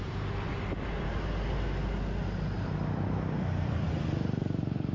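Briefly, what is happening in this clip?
Highway traffic passing close by: car and truck engines with tyre noise.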